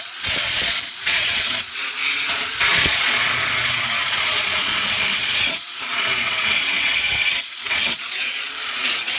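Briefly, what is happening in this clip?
Angle grinder with a cracked diamond blade cutting into a cement roof tile.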